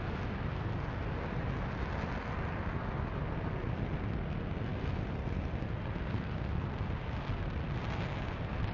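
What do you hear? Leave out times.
RS-25 liquid-hydrogen/liquid-oxygen rocket engine firing on a test stand.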